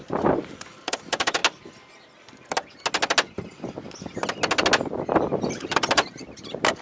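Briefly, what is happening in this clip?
Claw hammer driving nails into wooden roof boards: several bursts of quick blows with short pauses between.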